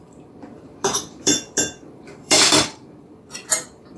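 Metal cutlery clinking and scraping against a plate as food is cut and picked up: about seven short, sharp strokes, the loudest a longer scrape a little past the middle.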